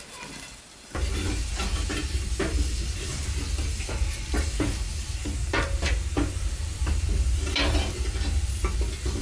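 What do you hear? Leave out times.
Cooking sounds: utensils clicking and clinking and food sizzling.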